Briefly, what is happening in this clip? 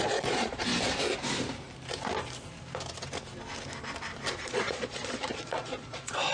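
A sheet of card handled by gloved hands on a workbench.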